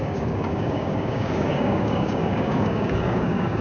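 A steady low rumble of background noise, with a few faint clicks and a thin faint tone coming in about halfway through.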